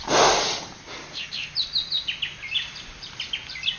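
A water buffalo's short, breathy exhalation close to the microphone about half a second in. After it, birds chirp faintly with a run of short, quick, high notes.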